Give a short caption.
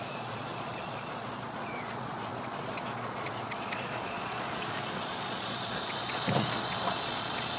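Steady, high-pitched chorus of chirping insects, with a low hum beneath.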